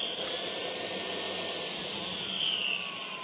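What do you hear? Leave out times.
JetCat model turboprop engine on a radio-controlled Pilatus PC-6 running as the model taxis, a high turbine whine over propeller noise, its pitch slowly wavering up and down.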